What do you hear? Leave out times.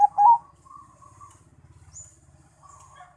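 A caged zebra dove (perkutut), a Bangkok × local cross, singing.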